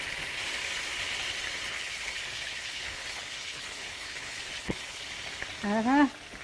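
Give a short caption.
Flour-dredged chicken tenders shallow-frying in olive oil and butter in a skillet, browning: a steady sizzling hiss.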